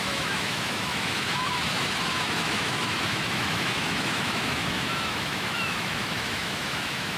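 Steady wash of sea surf, with faint, short bird calls scattered over it.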